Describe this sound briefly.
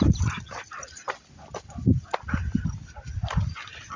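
Footsteps on a dry dirt trail.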